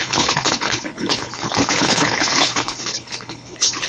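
Plastic soft-plastic bait packages crinkling and crackling as they are handled, with one bag being worked open: a fast, irregular run of small crackles.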